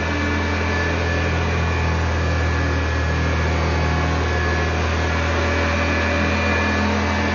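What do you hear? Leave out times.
1960 Hoover Convertible Model 31 upright vacuum cleaner running steadily.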